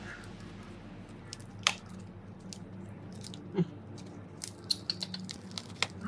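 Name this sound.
handling noise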